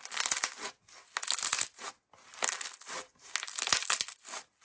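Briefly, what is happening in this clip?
Thick white slime with small candy-heart pieces being pressed, squeezed and pulled apart by hand, giving crisp tearing, crumpling sounds in quick repeated bursts.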